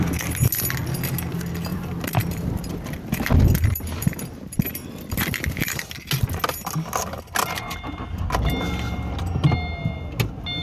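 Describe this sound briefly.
Clicking and rattling, like keys jangling and a phone being handled inside a car.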